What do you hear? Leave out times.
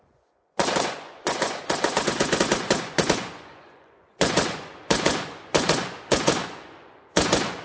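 Gunshots: a handgun shot and another single shot.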